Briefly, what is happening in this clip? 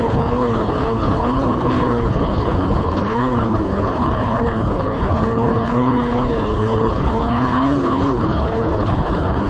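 Lynx RS 600 snowmobile engine running under way, its pitch rising and falling again and again with the throttle.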